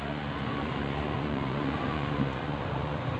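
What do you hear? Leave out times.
Steady road traffic noise, a continuous wash of passing vehicles.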